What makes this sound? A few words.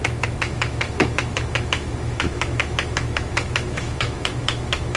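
spray bottle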